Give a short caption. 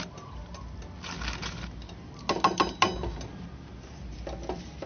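Water poured into a stainless steel pot. Scattered clinks follow.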